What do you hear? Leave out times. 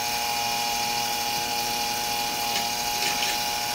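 Model chairlift's small electric drive running, a steady hum made of several fixed whining tones as it pulls the cable and chairs around.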